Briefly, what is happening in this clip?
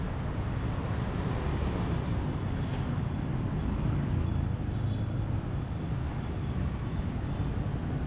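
Steady city street traffic, mostly motorbikes and cars running past, a continuous low rumble.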